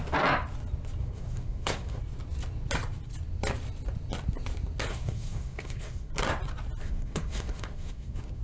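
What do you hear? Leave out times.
A deck of tarot cards being shuffled by hand.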